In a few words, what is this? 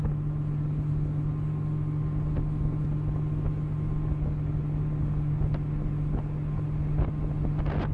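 motorboat engine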